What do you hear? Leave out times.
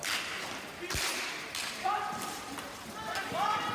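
Ball hockey play: players' voices shouting and calling across the rink, broken by sharp cracks of sticks hitting the ball and each other.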